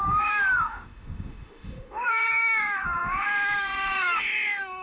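Two cats yowling at each other in a standoff before a fight: long, drawn-out caterwauls, the first falling away about half a second in, then one held for about two seconds, and another starting near the end.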